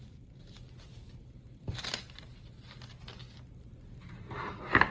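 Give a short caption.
Kitchen handling sounds: a metal muffin tin knocking and scraping on a wooden board, with faint taps and a paper rustle as pastry squares are pressed into its cups.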